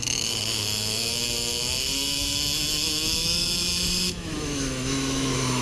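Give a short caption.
IAME X30 Super 175cc two-stroke shifter kart engine heard onboard.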